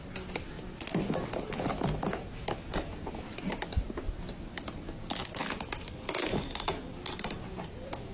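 Handling noise from a phone being repositioned over a table with cloth: scattered irregular taps, clicks and light rustles.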